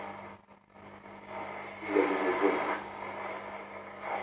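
Hammarlund HQ-100 shortwave receiver's loudspeaker playing a station as it is tuned across the band: a narrow, muffled broadcast voice fades out about half a second in and another signal comes back, over a steady low hum. It is the restored receiver pulling in signals during its test.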